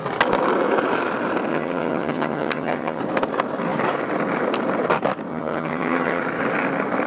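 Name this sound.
skateboard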